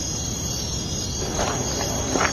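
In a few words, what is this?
cricket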